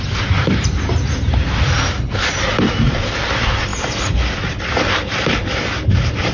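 Hand mixing flour and water into a rough dough in a plastic bowl: faint rubbing and squelching, with a few short knocks, the sharpest a little under three seconds in.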